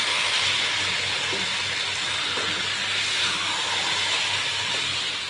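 Chicken pieces and fresh tomato purée sizzling in a frying pan with a steady hiss as a wooden spatula stirs them together.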